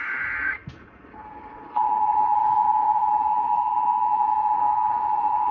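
Emergency Alert System Required Monthly Test received off AM radio. The last burst of the buzzing SAME data header stops about half a second in, and after a short gap the two-tone EAS attention signal (853 and 960 Hz) comes in faintly, turns loud about one and a half seconds in and holds steady.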